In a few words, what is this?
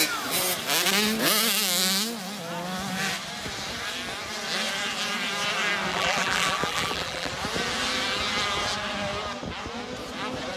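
motocross bike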